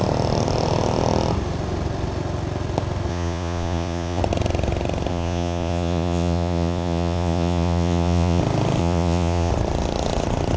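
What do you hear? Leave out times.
Motorcycle engine running under way through town. The engine note rises and falls and shifts in steps several times as the rider accelerates, changes gear and slows.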